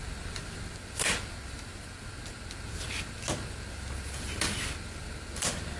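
Tarot cards being laid down one at a time on a table: four short taps as each card lands, the first on its own and the last three about a second apart, with a faint slide of card before the second.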